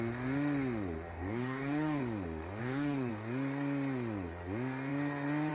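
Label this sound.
chainsaw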